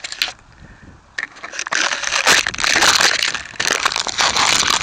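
Rustling, crackling noise on the microphone of a small camera mounted on an RC plane, full of sharp clicks. It gets loud about two seconds in and stays dense.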